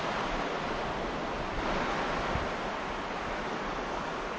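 Steady rush of sea waves washing on the shore, mixed with wind on the microphone, swelling slightly about two seconds in.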